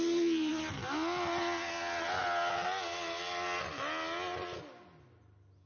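Dirt bike engine held at high revs as it climbs a steep hill, its pitch dropping and rising again twice, about half a second in and about three and a half seconds in. The sound fades out about four and a half seconds in as the bike goes over the crest.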